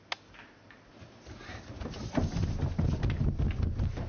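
Footsteps of two or three people going quickly down a flight of stairs: a dense run of irregular low thumps, loudest from about two seconds in, after a single sharp click just before.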